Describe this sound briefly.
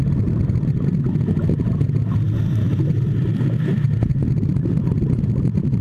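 Steady, muffled low rumble of underwater ambience picked up by a camera submerged in the sea, with a few faint brief swells of higher noise.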